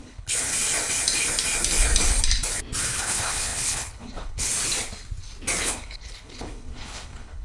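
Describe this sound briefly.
Aerosol spray-paint can hissing in a series of bursts as white paint is sprayed onto small plastic motion-detector parts.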